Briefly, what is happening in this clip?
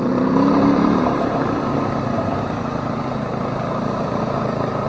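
Adventure motorcycle engine running while riding along a dirt track.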